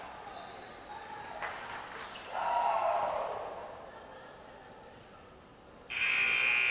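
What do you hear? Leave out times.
Basketball court sound in a gym: a ball bouncing and voices.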